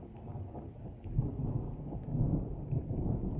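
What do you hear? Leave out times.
Rushing water of a large spring-fed waterfall: a loud, steady low roar that starts abruptly.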